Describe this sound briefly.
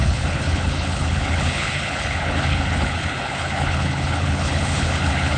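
Allis-Chalmers tractor pulling a pull-type combine harvesting wheat: the tractor engine and the combine's threshing machinery run steadily, growing louder as they come closer.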